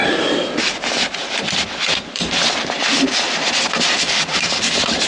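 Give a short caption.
Screwdriver and metal parts clicking, knocking and clinking as a Honeywell mid-position motorised valve head is unscrewed and lifted off its brass valve body.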